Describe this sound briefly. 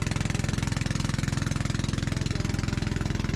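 Motorized outrigger boat (bangka) engine running steadily at close range, with a rapid, even firing beat that does not change.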